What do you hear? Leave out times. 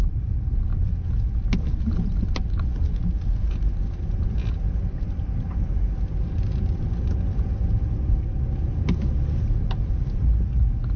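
A car driving, heard from the car itself: a loud, steady low rumble of engine and road noise, with a faint steady whine and scattered small clicks and rattles.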